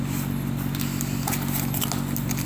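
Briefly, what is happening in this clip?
A cardboard box being opened by hand: scattered crackles and scrapes of the flaps and packing.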